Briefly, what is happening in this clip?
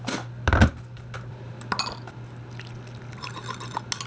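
Tableware clatter: a glass jar, its metal lid and a metal spoon clink and knock against ceramic bowls on a stone counter.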